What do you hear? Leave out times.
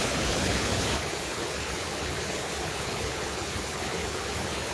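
Small mountain-creek waterfalls and cascades, water rushing and splashing into pools in a steady roar.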